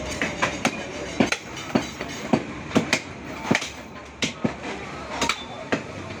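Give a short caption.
Butcher's knife knocking and chopping against a wooden chopping block as beef is cut, a run of irregular sharp knocks, with people talking in the background.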